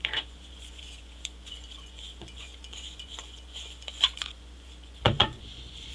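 Small clicks and light knocks of objects being handled on a glass-topped table, with a couple of louder knocks about five seconds in.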